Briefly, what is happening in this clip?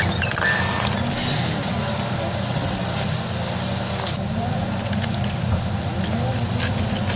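Small metal parts clicking and clinking as a screwdriver fastens a Noctua NH-D15 cooler's mounting spacers and bars onto an AM4 motherboard.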